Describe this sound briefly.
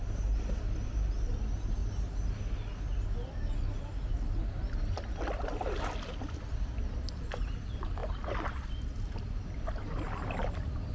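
Kayak gliding on calm water over a steady low rumble.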